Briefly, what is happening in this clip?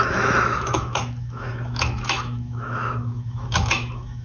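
Ceiling fan running with a steady low motor hum, with several sharp clicks scattered through, as from its pull-chain speed switch being worked.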